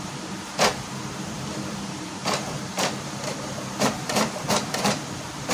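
HP DeskJet 2135 inkjet printer printing its self-test page, its blinking ink-light error cleared: a steady low hum, a sharp clack about half a second in, then repeated clacks of the print mechanism at uneven spacing, a few a second, from about two seconds in.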